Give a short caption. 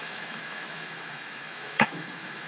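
Computer keyboard typing: a quick run of light key taps.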